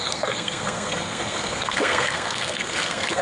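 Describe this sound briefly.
Shallow floodwater trickling through grass, with small splashes and crinkles of a plastic bag as hands work in the water.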